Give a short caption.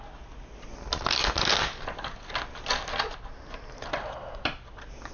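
A deck of tarot cards being shuffled by hand: soft riffling and rustling.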